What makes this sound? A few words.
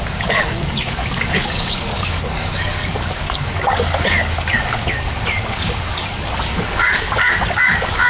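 water splashing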